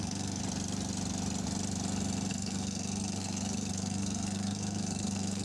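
150cc loader rickshaw's single-cylinder engine idling steadily. It is running after a wiring repair for its starting fault.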